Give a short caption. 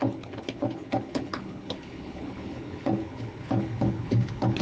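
Wooden pestle pounding boiled chicken and potato mash in a steel bowl.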